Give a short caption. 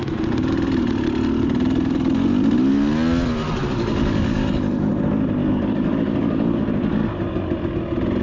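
300cc two-stroke dirt bike engine running under way, its pitch rising and falling over and over as the throttle is opened and closed.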